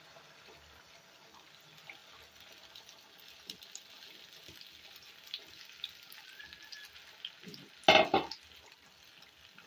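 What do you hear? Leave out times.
Beaten eggs frying in an oiled non-stick pan, sizzling faintly with small scattered pops and crackles.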